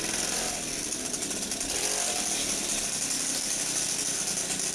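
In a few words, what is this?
moped engine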